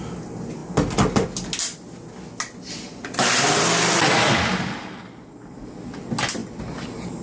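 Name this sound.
blender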